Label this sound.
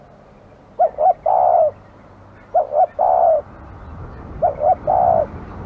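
dove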